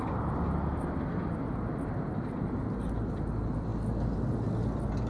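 A steady low rumble of background noise, with faint light ticks above it.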